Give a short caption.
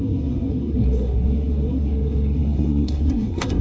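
Excavator's diesel engine and hydraulic pump running with a steady hum and whine, heard from inside the cab.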